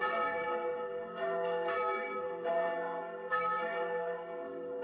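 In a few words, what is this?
bell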